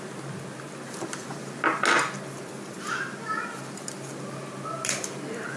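Thin rubber loom bands pulled by hand until they tear. There is a sharp snap about two seconds in, the loudest sound, and a smaller snap about five seconds in.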